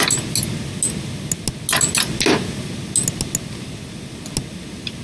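Computer mouse button clicking: short, light clicks in small irregular clusters, some in quick pairs, with a gap near the end.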